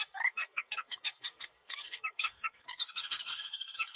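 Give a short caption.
Recorded calls of the trích ré, a swamphen, played as a decoy track: harsh, loud shrieking phrases mixed with rapid clucking and chattering.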